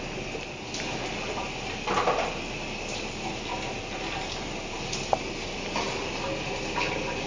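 Shower running steadily, the water spray making an even hiss. A short louder sound comes about two seconds in, and a sharp click a little after five seconds.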